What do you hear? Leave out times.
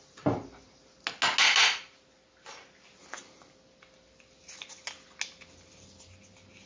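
Hand tap turned by a tap handle, cutting quarter-inch NPT threads into a drilled oil cooler block-off plate held in a bench vise: a run of short scraping and clicking strokes.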